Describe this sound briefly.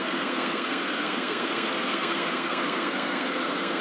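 Diesel engine of a HOWO-chassis XCMG aerial lift fire truck running steadily with an unchanging hum, powering the boom hydraulics as the basket is lowered.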